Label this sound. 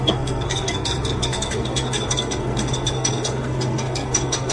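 whisk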